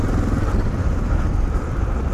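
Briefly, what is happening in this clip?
Suzuki DR650's single-cylinder four-stroke engine running as the motorcycle is ridden slowly, with wind noise on the microphone.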